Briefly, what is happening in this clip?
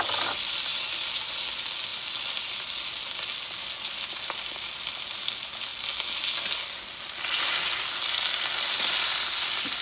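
Sirloin steak frying in butter in a cast-iron skillet: a steady, high sizzling hiss.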